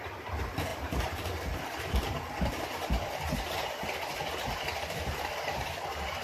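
HO scale model trains running on sectional track: the whirr of small electric motors and the clatter of wheels over rail joints, growing louder through the middle as a train comes near, with irregular low thumps.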